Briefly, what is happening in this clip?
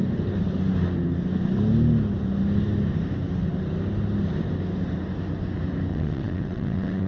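Yamaha jet ski engine running over choppy water, with wind and water rushing past.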